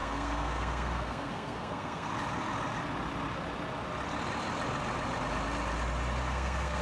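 Convoy of trucks running on a road: a steady engine rumble and road noise, with a deeper rumble that swells about a second in and again around six to seven seconds as vehicles come close. It cuts off suddenly at the end.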